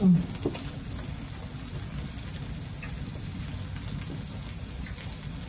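Pork and beef sizzling on a hot tabletop teppanyaki grill plate: a faint steady hiss with an occasional small crackle. One sharp click comes right at the start.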